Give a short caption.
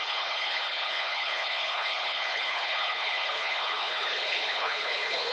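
F-15E Strike Eagle's twin turbofan engines whining at taxi power: several steady high tones over a broad rush.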